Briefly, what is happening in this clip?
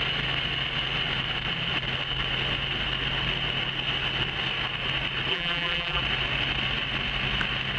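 CO2 laser cutter running as it cuts MDF: a steady, even hiss with a high edge and a low hum underneath.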